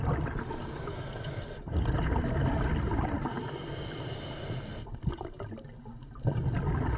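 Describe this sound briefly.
Scuba diver breathing underwater through an Atomic regulator.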